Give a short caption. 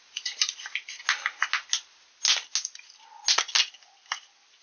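Plastic squeeze pouch of Warheads Super Sour Gel being handled and its screw cap twisted open: plastic crinkling and small crackles.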